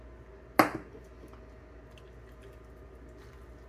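Stainless steel ladle striking the Instant Pot's steel inner pot once, a sharp clank with a brief ring, about a second in; after it only faint small clicks from the ladle and the soup.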